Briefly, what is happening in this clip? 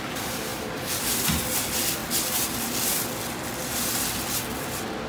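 A metal spatula scraping over a skillet.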